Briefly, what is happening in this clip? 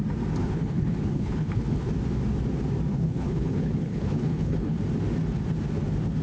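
Continuous distant thunder from a supercell thunderstorm: a deep, unbroken rumble at a steady level with no separate claps. It runs on without a break because the storm's lightning is so frequent.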